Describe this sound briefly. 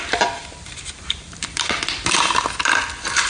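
Small pumpkin-shaped tin box being handled and opened: its wire latch clicks and the metal halves knock and rattle together in short clusters of sharp clicks.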